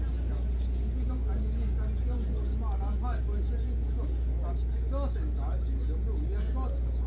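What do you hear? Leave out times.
Men of a Taiwanese xiaofa ritual troupe chanting with their hand drums silent, over a steady low hum.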